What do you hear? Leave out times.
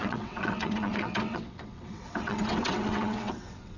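A VHS cassette being pushed into a VCR: a few sharp plastic clicks.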